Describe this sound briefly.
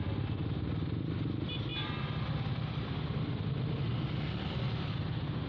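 Motorcycle engines running in slow, congested traffic, a steady low engine hum.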